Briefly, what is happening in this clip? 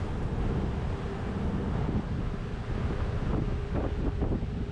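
Wind buffeting the microphone of a camera on a moving bicycle: a steady, loud rumbling rush with traffic noise mixed in.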